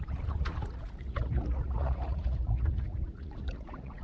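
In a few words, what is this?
kayak paddle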